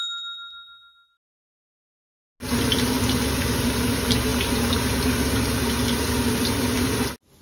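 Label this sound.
frying pan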